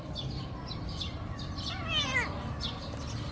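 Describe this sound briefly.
A cat meowing a few times over steady outdoor background noise, with birds chirping.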